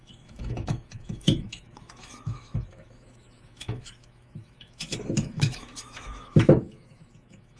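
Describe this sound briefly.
Carving knife cutting into basswood in short strokes.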